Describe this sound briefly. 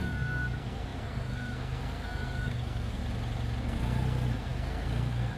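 Toyota 8FG50U propane-fuelled forklift engine running as the truck manoeuvres.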